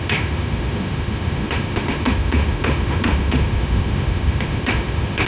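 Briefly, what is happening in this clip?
Sharp pops and ticks from the house's bedroom walls and ceiling as the wind blows.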